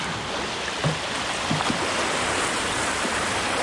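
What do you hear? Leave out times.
Rushing water of a shallow river riffle splashing around a kayak's hull as it runs downstream, a steady roar of broken water with a few light knocks.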